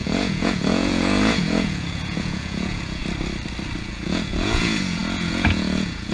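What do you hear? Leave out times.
250cc dirt bike engine revving up and down as the bike is ridden hard over rough off-road trail, with rattling and clattering from the bike.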